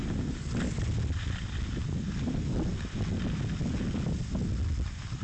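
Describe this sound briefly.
Strong wind buffeting the microphone of a camera carried downhill on a ski slope: a loud, steady low rumble with hiss above it.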